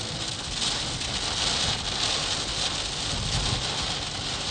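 Heavy rain falling on a moving car's windshield and roof, heard from inside the cabin as a steady hiss over a low rumble.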